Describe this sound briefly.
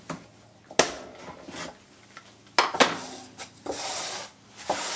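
Hand handling on a workbench.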